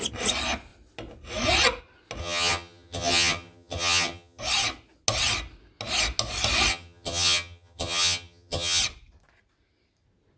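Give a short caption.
Flat hand file rasping across the metal of an old TNC bench vice.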